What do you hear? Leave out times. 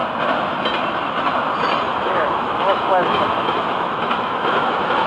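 Autorack freight cars rolling past on the rails.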